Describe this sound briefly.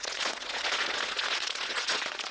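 Small plastic bags of diamond painting drills being handled, with a continuous irregular crinkling and crackling of the plastic.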